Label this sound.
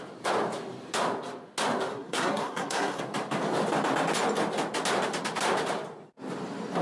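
hammer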